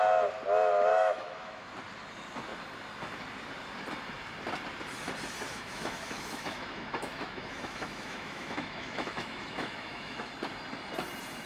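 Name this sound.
steam locomotive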